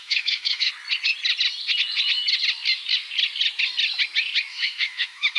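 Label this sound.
animal chorus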